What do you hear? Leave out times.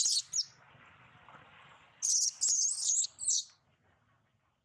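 Infant macaque screaming in shrill, high-pitched bursts, about a dozen clusters of rapid squeals with short pauses between.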